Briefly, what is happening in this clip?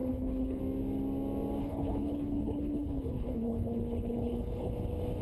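Honda S2000 four-cylinder VTEC engine through a Mugen exhaust, held at high revs on track, heard from inside the cabin.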